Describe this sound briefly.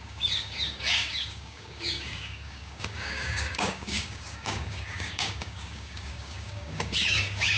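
Birds chirping in several short bursts of quick squeaky calls.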